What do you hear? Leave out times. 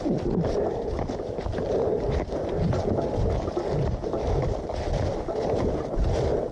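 Walking footsteps shuffling through fallen leaves on a rocky trail, with a steady run of knocks and rustles as a hand-carried camera jostles at walking pace.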